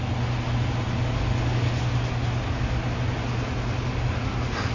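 A steady low mechanical hum with a hiss behind it, and a brief faint rustle near the end.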